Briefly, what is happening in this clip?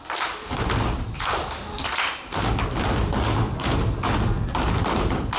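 A group of children stepping: feet stomping on a wooden stage floor in a steady run of thuds and taps.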